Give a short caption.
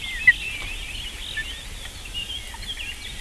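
Birds chirping in many short, high calls over a loud rushing wind noise on an outdoor nest-camera microphone.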